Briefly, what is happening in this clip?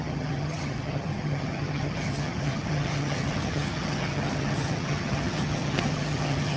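Freight train of covered wagons behind a WDM-2B diesel locomotive running across a steel truss bridge.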